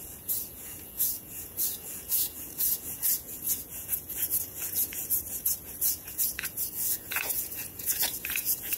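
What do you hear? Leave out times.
Keyless drill chuck turned by hand on its tool holder.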